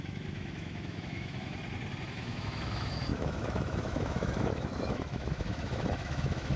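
Motorcycle engine running while the bike is ridden, getting a little louder about halfway through.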